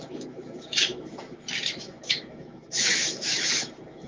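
A knife and a white onion handled on a plastic cutting board: a few short, crisp scrapes, then a longer rubbing sound about three seconds in.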